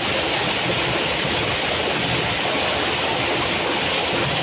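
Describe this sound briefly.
Steady rushing of flowing stream water, an even hiss throughout.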